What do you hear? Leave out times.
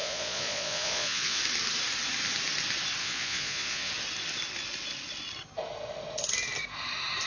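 N-gauge Micro Ace E231-1000 model train running on the track: a rattling clatter of wheels and motor.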